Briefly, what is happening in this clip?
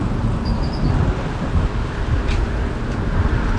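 Road traffic.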